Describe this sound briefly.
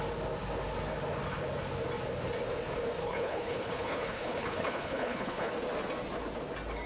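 GE 44-ton diesel switcher locomotive running close by as it moves past.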